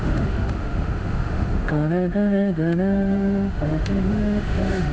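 Steady road and engine noise of a vehicle on the move. From about two seconds in, a low voice hums a slow tune in held notes that step up and down.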